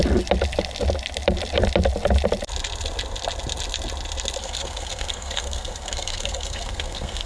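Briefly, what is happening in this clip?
Underwater sound picked up by a diver's camera: water churning and gurgling, with many sharp clicks and knocks as the camera is moved about.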